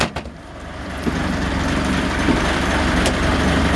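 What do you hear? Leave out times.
Yanmar marine diesel engine idling steadily, its propeller churning the water in the drive well.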